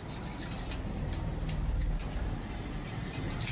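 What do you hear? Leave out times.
Dust being cleaned out of a laptop's cooling fan.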